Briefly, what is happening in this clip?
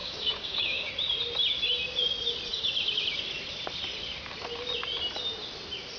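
Many small birds chirping and twittering without a break, with a lower, fainter warble beneath.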